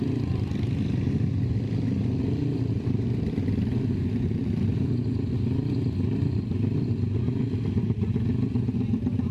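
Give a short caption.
Many motorcycle engines running together, idling with occasional revs from the bikes in the crowd, loud and continuous.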